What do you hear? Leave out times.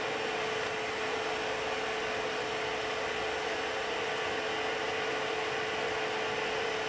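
Fuji Semi-PRO 2 HVLP spray system's two-stage turbine running steadily, a loud blower hiss with a constant hum.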